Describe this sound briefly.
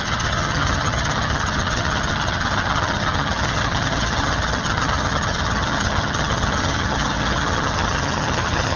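Soviet V-55 V12 tank diesel running unmuffled on a test stand, its exhaust blowing straight out of the open manifolds.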